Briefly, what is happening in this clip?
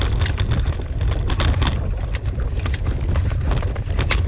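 Moving fast along a dirt trail behind a dog team: a rapid, uneven clatter of footfalls and knocks over a steady low rumble of wind on the microphone.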